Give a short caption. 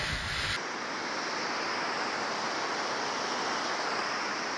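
Rushing floodwater, a steady roaring noise of a fast muddy torrent.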